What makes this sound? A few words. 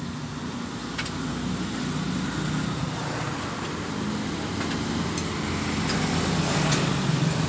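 vehicle engine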